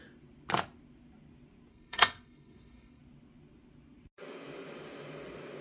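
Two sharp plastic clicks, about a second and a half apart, as the SoundPeats GoFree2 earbuds are handled over their open charging case and snapped into their magnetic slots. A faint steady hiss of room noise comes in near the end.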